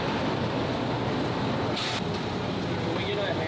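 Steady background hum of a large building with faint voices, broken by a short rasping noise about one and a half seconds in.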